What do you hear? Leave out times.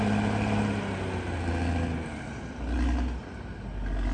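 CAT D6R XL bulldozer's diesel engine running under load as the dozer pushes soil.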